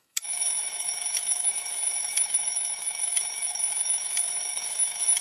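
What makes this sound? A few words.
alarm clock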